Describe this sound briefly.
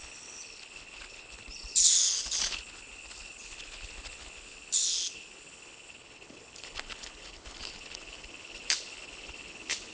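Red-capped manakins displaying.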